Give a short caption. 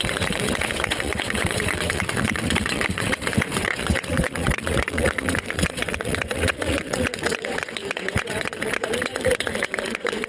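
A crowd applauding: a long, steady round of dense clapping.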